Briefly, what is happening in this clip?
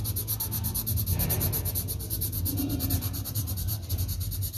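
Graphite pencil scratching back and forth on paper in continuous shading strokes, with a steady low hum underneath.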